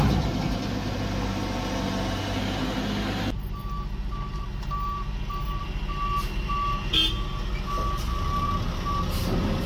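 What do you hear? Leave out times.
Hyundai HX220AL excavator's diesel engine running steadily.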